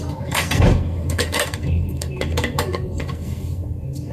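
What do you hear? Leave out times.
Close-up ASMR handling sounds: fingers rubbing and tapping the bristles of a hairbrush, later a stack of cards being handled.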